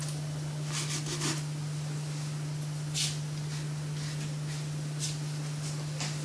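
Paintbrush dragged across watercolour paper in several short, scratchy dry-brush strokes, over a steady low hum.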